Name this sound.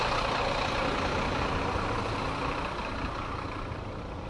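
traffic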